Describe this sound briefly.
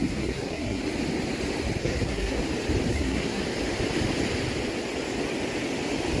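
Ocean surf breaking and washing up a sandy beach, mixed with wind buffeting the microphone, rising and falling in slow swells.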